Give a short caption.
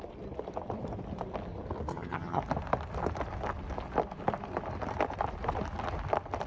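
Car tyre rolling over a loose gravel road: a continuous crunch, with many stones clicking and popping under the wheel.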